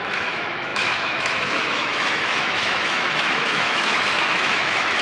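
Spectators clapping in an ice rink, a steady patter that grows louder about half a second in.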